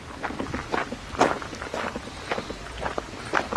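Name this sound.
footsteps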